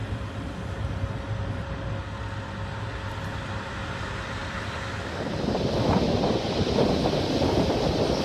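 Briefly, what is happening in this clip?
Diesel train running along the track, heard from an open carriage window as rumbling wheel and wind noise.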